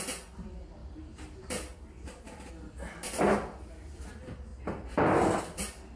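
A drywall knife scraping and swiping wet joint compound across a ceiling to apply a skip-trowel texture, in separate short strokes with pauses between. The longest and loudest stroke comes about five seconds in.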